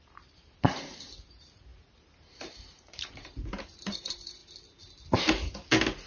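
Handling noise from play with a feather wand cat toy: irregular rustles, scrapes and clicks, with one sudden knock about half a second in and a busy run of them in the second half.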